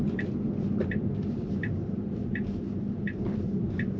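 Steady low road and tyre rumble inside a Tesla's cabin as it drives into a roundabout, with a turn-signal indicator ticking softly and evenly about once every 0.7 seconds.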